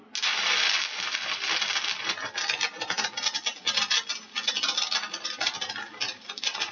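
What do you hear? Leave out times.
A few sharp ticks.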